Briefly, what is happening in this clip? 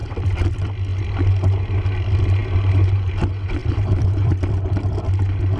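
Mountain bike running fast downhill over a dirt and gravel trail, heard from a low-mounted action camera: a steady, loud rumble of knobby tyre on gravel and wind on the microphone, with the bike rattling over the bumps.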